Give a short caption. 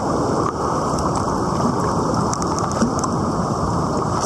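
River rapids rushing steadily, an even wash of water noise.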